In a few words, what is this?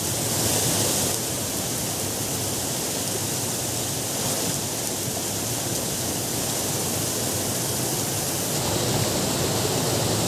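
rushing water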